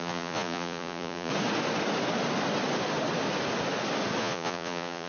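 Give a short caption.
Ocean surf breaking and washing up the sand in a steady rush of water.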